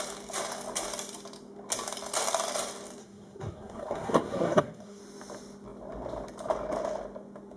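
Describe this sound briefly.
LEGO plastic bricks clicking and rattling as a hand works a brick-built garbage truck's side-loader arm and sets brick garbage cans down on the floor.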